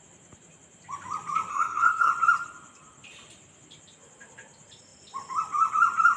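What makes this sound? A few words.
animal call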